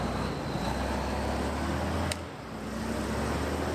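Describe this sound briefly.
Heavy off-road race truck's diesel engine running hard under load.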